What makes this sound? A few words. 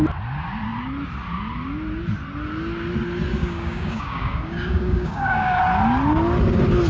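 drift car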